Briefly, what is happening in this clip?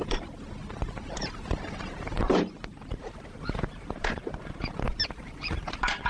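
Scattered short clicks and knocks of a cardboard folder and paper being handled.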